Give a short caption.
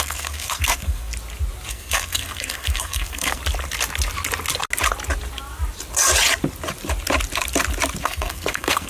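Metal spoon beating raw eggs with minced pork and chopped vegetables in an aluminium bowl: rapid, continuous clicking and scraping of the spoon against the bowl.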